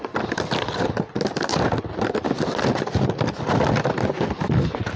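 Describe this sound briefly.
Crackling and tearing of toy-car packaging, cardboard and plastic blister packs being ripped open, with many sharp clicks and crinkles.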